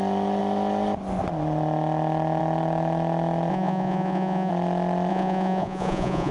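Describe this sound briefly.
Ford Sierra Sapphire Cosworth's turbocharged 2.0-litre four-cylinder heard at the tailpipe through a Mongoose exhaust while driving.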